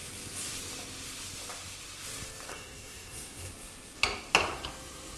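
Vegetables and sausages sizzling in a non-stick wok as they are stir-fried and tossed, with soy sauce just added. Two sharp knocks close together about four seconds in as the wok is shaken.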